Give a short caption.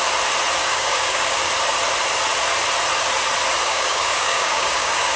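RIDGID 600 hand-held power drive running steadily, turning a 1-1/4 inch pipe die on steel pipe, with an even motor whine.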